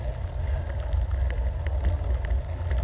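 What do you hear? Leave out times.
Wind buffeting the microphone of a camera riding along on a road bicycle at speed, a steady low rumble with road noise and scattered small clicks.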